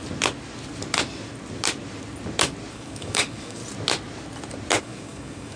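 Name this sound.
trading cards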